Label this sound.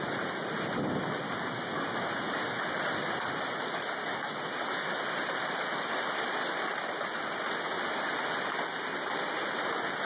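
hailstorm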